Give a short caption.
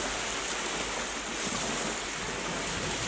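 Sea water washing and lapping, with wind buffeting the microphone in a low rumble.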